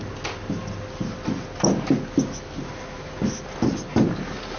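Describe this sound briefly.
Marker pen writing on a whiteboard: a faint, irregular series of short strokes and taps as an equation is written out.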